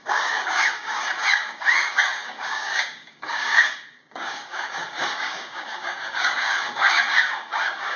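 Vinyl wallcovering being smoothed onto a wall, a run of scraping rubbing strokes over the sheet. The strokes break off briefly twice, a little past a third of the way through and again just after halfway.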